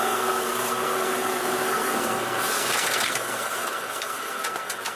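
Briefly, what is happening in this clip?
Small hobby metal lathe switched on and running, with steady motor and gear whine while it turns a metal bar. Long stringy chips whip around and rattle against the chuck and tool post.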